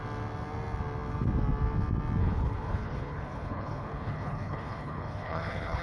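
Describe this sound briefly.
Small Cox .049 two-stroke model engine, converted to glow fuel and swinging a 7x3 propeller, buzzing steadily as the model plane flies overhead.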